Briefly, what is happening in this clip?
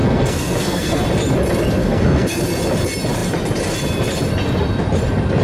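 Freight train cars rolling past with steel wheels squealing on the rails and clattering over the track.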